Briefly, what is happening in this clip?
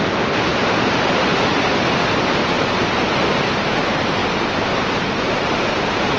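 Whitewater rapids rushing steadily over and around boulders.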